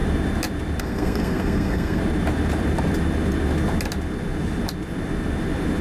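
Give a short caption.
Cabin noise of a Boeing 787-10 taxiing after landing: a steady low rumble, with a few sharp clicks and rattles scattered through it.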